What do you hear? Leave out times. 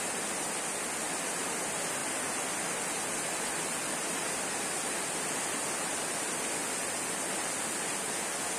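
Heavy tropical downpour falling steadily on a wet paved street: a dense, even hiss that neither builds nor eases.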